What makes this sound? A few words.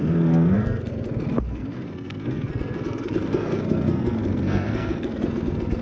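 motorcycle engine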